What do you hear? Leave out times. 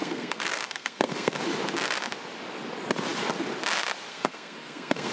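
A 100-shot, 1.2-inch consumer fireworks cake firing.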